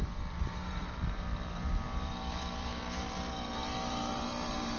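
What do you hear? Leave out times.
2002 Goodman CPLJ 5-ton heat pump outdoor unit running, a steady compressor and fan hum with several fixed tones.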